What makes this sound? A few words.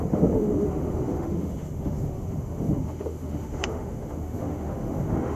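boat engine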